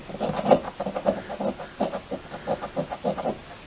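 Lottery scratch ticket being scratched off with a round scraper disc: quick back-and-forth rubbing strokes, several a second, as the coating comes off a number spot.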